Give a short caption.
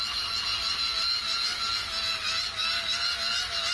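Hand-cranked blower whirring steadily as it is cranked, its whine wavering slightly in pitch with the cranking speed, over a fast light ticking from the gears. It is blowing air into the charcoal of a small barbecue grill to get the coals burning.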